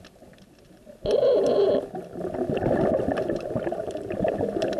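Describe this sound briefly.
Scuba regulator breathing heard underwater.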